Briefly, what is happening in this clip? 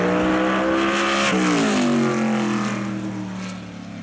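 Supermodified race cars lapping the oval, their engines climbing in pitch as they accelerate and dropping as each car passes, several times over.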